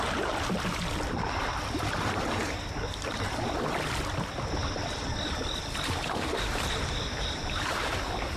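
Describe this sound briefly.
Canoe paddles dipping and splashing in a flowing river, with water rushing along the hull and a steady low rumble beneath. The strokes come at an irregular pace.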